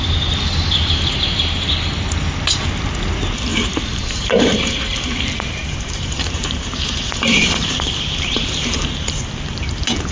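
A handful of sharp, separate knocks and clatters of a slotted wooden spatula against a steel wok and copper plate as cooked calf's tongue is dished up, over a quiet background.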